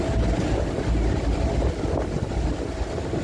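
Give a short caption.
Catamaran ferry's engines and waterjets running as it manoeuvres stern-first onto the berth, a steady deep rumble with a held mid-pitched hum over churning water.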